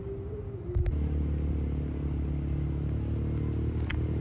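A small engine running steadily with a low, even hum, which sets in abruptly after a sharp click about a second in.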